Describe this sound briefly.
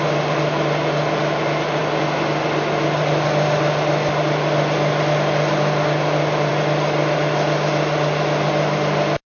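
Small pellet mill running steadily with a low machine hum while oily sawdust is fed in slowly and pressed into pellets through the die.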